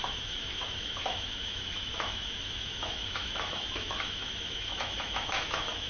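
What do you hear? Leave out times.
Computer keyboard keys clicking irregularly as a line of code is typed, over a steady high-pitched tone in the background.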